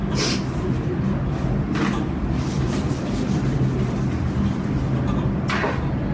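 Steady low hum of room background noise, with three short hissing sounds about half a second, two seconds and near six seconds in.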